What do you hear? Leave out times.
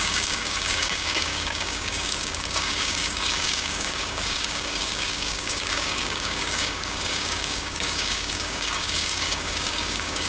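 Marinated beef strips, just added, deep-frying in hot oil in a stainless steel wok.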